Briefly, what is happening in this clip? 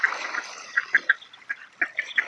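A flock of ducks, mallards among them, quacking in rapid runs of short calls.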